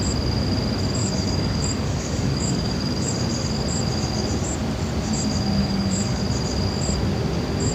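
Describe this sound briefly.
Insects, crickets by their sound, trilling in the undergrowth.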